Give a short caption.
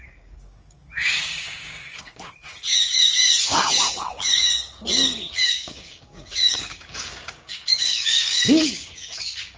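Birds calling in loud, harsh squawks.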